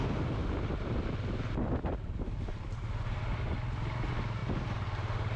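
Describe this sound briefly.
Motorcycle engine running steadily under way, mixed with rushing wind and road noise, heard from the rider's seat.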